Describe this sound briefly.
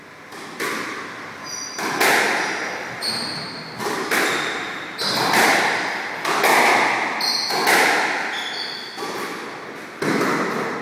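Squash rally.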